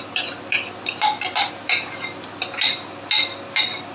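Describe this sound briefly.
Repeated sharp knocks and clinks as a food chopper's lid, blade unit and glass bowl are tapped against the rim of a metal pan to shake out ground paste.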